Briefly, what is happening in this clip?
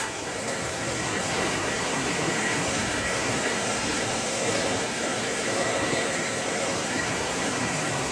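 A loud, steady drone of running machinery, with a thin high whine held throughout. A few brief knocks break through at intervals.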